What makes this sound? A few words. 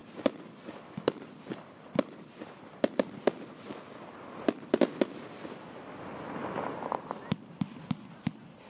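fireworks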